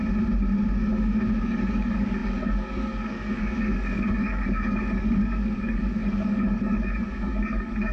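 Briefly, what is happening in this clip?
Jeep's engine and drivetrain running steadily as it drives slowly over a dirt trail.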